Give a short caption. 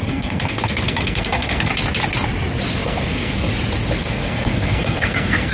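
Eggs being beaten in a small steel cup.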